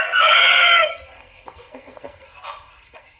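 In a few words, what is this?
rooster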